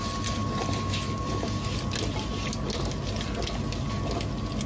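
Diced zucchini sizzling lightly in olive oil in a frying pan, with scattered small crackles and pops as the pan is shaken to toss the pieces and coat them in the oil.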